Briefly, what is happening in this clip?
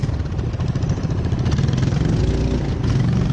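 Mega Moto 212 mini bike's 212cc single-cylinder engine running as the bike is ridden over a dirt trail.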